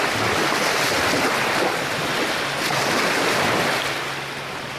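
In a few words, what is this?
waves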